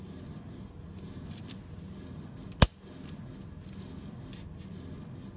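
Key working in a brass padlock: a few faint metallic ticks as it turns, then one sharp, loud click about two and a half seconds in as the shackle releases and springs open.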